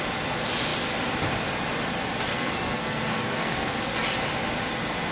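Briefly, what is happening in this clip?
Steady machine noise from a vertical hydraulic baling press running: a hydraulic pump and motor hum under an even wash of noise.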